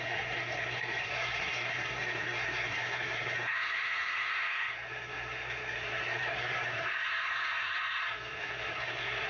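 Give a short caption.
Diesel locomotive sound, an engine running steadily.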